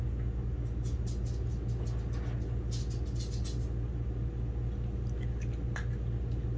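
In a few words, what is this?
dog chewing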